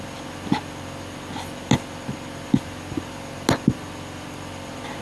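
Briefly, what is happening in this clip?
Scattered single clicks of a computer mouse, faint and irregular, about a dozen over the span.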